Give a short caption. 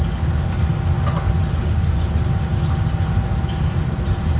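Steady low rumble of commercial kitchen equipment, with a thin steady hum above it and a few faint clinks of utensils.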